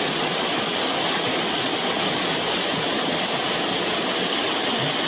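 A shallow river running over stones: a steady, even rush of flowing water.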